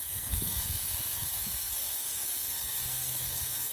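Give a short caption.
Stuart beam steam engine running on steam at 40 psi boiler pressure, with a steady hiss of steam.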